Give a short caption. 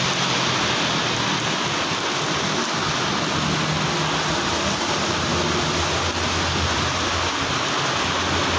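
Heavy rain pouring onto a wet road and paving: a steady, dense hiss.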